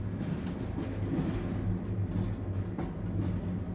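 Weiler 1675 block grinder running empty, its 100 hp motor and gearbox turning the stainless auger with no meat in the hopper, so it runs without load. A steady hum with light, irregular clatter.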